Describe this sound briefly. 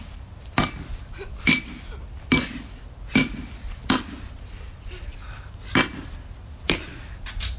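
A baseball bat striking a pumpkin again and again.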